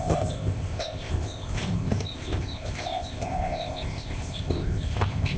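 Birds chirping in a morning chorus: many short, high, falling chirps repeating throughout, with a few lower, drawn-out notes mixed in.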